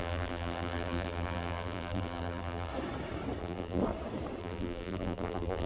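Hydraulic excavator's diesel engine running steadily under load as it empties a bucket of dirt and swings back, with a clattering, rumbling texture and one sharp knock about four seconds in.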